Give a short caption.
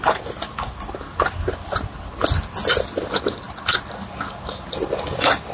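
A person chewing steak close to the microphone.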